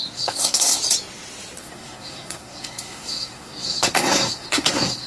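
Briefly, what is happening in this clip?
Hands pressing and adding gritty potting soil around a plant stem in a pot.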